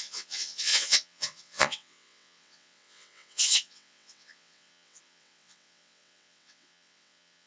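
Handling noises of small objects: a quick run of clicks and rustles, then a short crackle a little over three seconds in, then only a few faint clicks.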